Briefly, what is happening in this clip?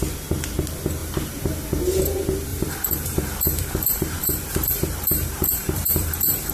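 Silicone spatula stirring milk thickened with custard powder in a pan, kept moving continuously so the custard doesn't form lumps.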